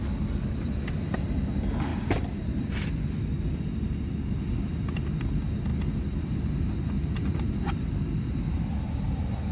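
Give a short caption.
2018 GMC Yukon XL running: a steady low rumble heard inside the cabin, with a few light clicks as a USB plug is handled.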